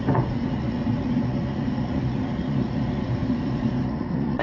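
Aerosol can of grill oil spraying onto the grill grates, a steady hiss for about four seconds that then stops.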